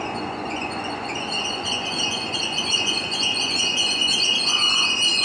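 Electric commuter train pulling into a station. Its brakes and wheels give a high-pitched squeal of several tones that grows louder as it slows, over a low rolling rumble.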